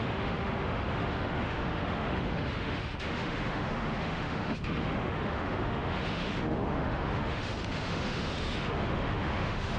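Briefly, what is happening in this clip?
Loud wind buffeting on a camera microphone from the airflow of a skydiver flying under an open parachute canopy.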